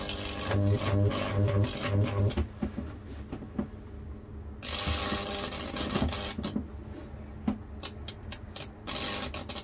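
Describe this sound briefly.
High-voltage fractal (Lichtenberg) burning on a wet cedar board: the electrodes buzz and hiss as the current burns through the wood, with runs of sharp crackling snaps. The sound starts and stops several times.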